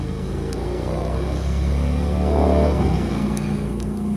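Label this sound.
engine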